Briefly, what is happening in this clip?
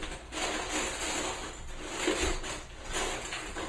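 Small plastic building-toy pieces rattling and clattering continuously as hands rummage through a plastic storage bin full of them.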